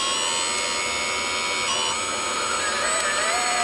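Small electric motors and gearing of 1/14-scale RC construction machines whining, several pitches at once. The pitches step up and down as the models are throttled, and a lower whine rises in near the end.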